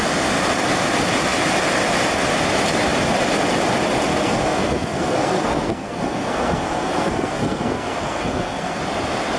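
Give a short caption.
Ocean surf breaking and washing up a sandy beach, the noise swelling and easing slowly as the waves come in.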